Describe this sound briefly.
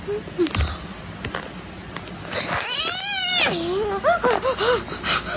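High-pitched wailing and whimpering cries: one long wavering wail.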